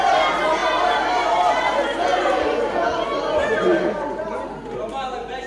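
Many people talking over one another: a loud babble of overlapping voices that eases off somewhat near the end.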